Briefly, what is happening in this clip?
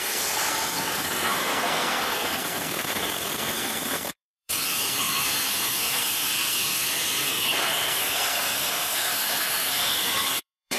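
Steady, dense rasping noise of a steel fabrication shop floor, with arc welding on steel beams.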